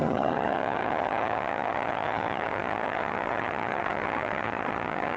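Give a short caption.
Tennis rally: a few sharp ball strikes off the rackets over a low crowd hum.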